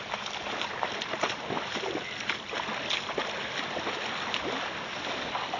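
Feet wading and kicking through shallow seawater, with a run of short splashes over a steady wash of water.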